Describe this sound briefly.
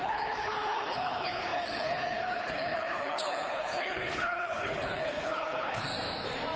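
Live basketball game sound in a gym: a ball bouncing on the hardwood, sneakers squeaking, and players' and spectators' voices echoing in a large hall.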